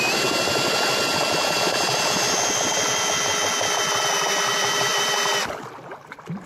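18-volt cordless drill driving a homemade boat propeller: the drill motor spins up to a steady high whine over churning water, then stops abruptly about five and a half seconds in, leaving faint water sounds.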